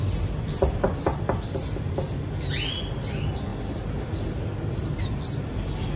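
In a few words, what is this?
nestling bird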